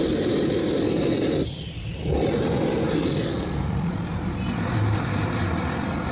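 A hose-fed gas blowtorch running loudly as it blasts flame into a cast iron cylinder packed with burning charcoal. It cuts off suddenly after about a second and a half, followed by a single knock and a quieter, steady hiss and low hum.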